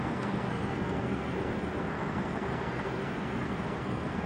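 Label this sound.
aircraft engine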